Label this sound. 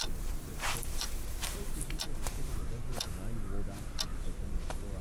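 clock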